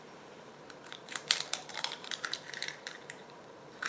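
Eggshell crackling as fingers pull a freshly cracked egg apart over a plastic tray: a run of small, sharp clicks, with a louder cluster near the end.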